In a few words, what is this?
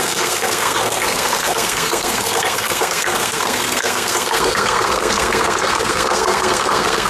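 water fountain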